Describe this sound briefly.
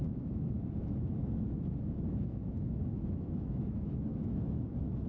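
Cabin noise of an Airbus A330-300 during its takeoff run and lift-off: the engines at high thrust and the rumble of the roll, a steady, loud low rumble heard inside the cabin.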